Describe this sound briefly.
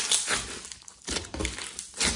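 Hands kneading, stretching and pressing down on a large lump of mixed slime.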